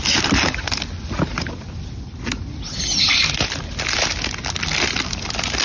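A macaque pulling at a torn cardboard box and crinkling and tearing a plastic snack wrapper: irregular rustling and crackling with small sharp clicks, and a denser crinkle with one sharp crack about three seconds in.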